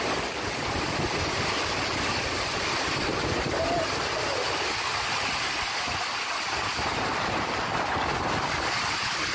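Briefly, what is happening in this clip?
Heavy rain pouring down in a steady, loud hiss on the wet ground and on parked cars.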